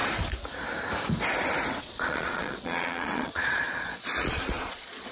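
A person breathing hard and fast, a breath about every three-quarters of a second, out of breath from a steep stair climb; the breathing fades in the last second.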